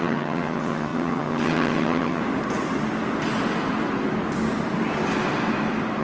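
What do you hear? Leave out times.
Steady low rumbling background noise that holds at one level throughout, with a faint held hum in it. A faint voice from a television playing an interview sits underneath.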